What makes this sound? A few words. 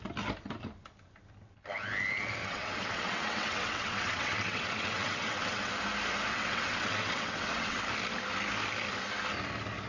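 hand mixer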